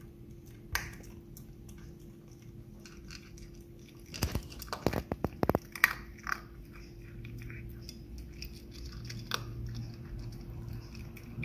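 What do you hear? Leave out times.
Puppy eating dry kibble from a plastic bowl.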